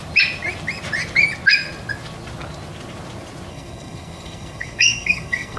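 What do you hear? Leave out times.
Finnish Lapphund puppies squeaking and yelping in short, high-pitched bunches.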